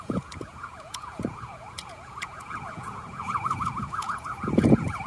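Distant siren, its pitch swinging up and down about twice a second, then faster, about five times a second, from a little past the middle, with scattered knocks and a thump near the end.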